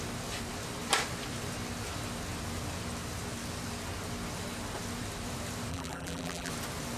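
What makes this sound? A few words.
grill igniter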